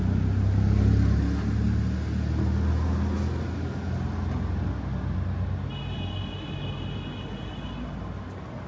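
Street traffic: a motor vehicle's engine passes close, loudest about half a second in, then fades into the general road noise. A high steady tone sounds for about two seconds past the middle.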